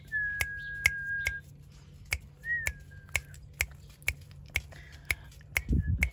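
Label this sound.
whistling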